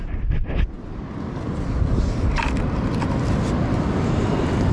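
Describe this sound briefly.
Water poured from a plastic bucket into a small plastic catch basin, splashing and gurgling down into the drain pipe.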